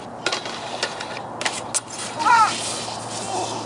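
Snowboard knocking and scraping on a metal stair handrail and the steps: a run of sharp knocks in the first two seconds, then a short cry about halfway through.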